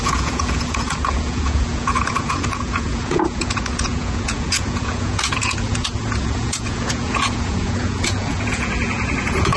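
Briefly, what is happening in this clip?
Hand screwdriver backing small screws out of an e-bike battery's plastic lock housing.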